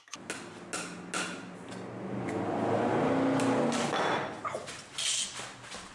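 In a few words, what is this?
wood rasp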